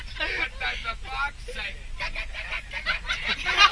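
Several young passengers talking and calling out over one another inside a coach bus, with a loud shrill shout near the end. Underneath runs the steady low rumble of the moving bus.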